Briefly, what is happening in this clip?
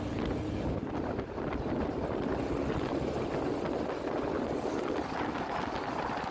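Wind rushing over a microphone mounted on the outside of a moving car, mixed with road and engine noise and scattered small knocks.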